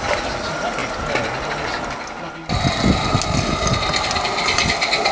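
Garden-scale model trains on 16mm-scale track: a steady mechanical rattle of small wheels clicking over the rails. About halfway through the sound becomes louder, with repeated low thumps and fine clicks as a live-steam locomotive hauls its coaches.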